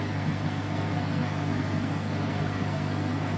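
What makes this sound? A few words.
washing machine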